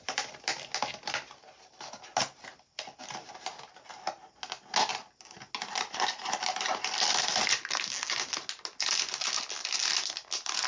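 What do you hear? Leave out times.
Scattered taps, clicks and scrapes of a small cardboard blind box being handled and opened.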